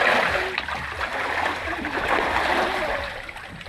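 Water splashing and rushing, with a few sharper splashes; the sharpest comes about two and a half seconds in.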